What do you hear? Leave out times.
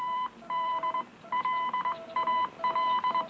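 Morse code radiotelegraph signals heard over a ship's radio receiver: keyed tones beeping on and off in short and long marks, at two pitches, a higher one and a lower one, often taking turns.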